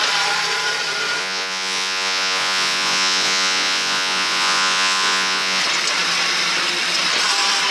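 Kubota B2261 compact tractor's three-cylinder diesel engine running steadily while the tractor manoeuvres with its front loader.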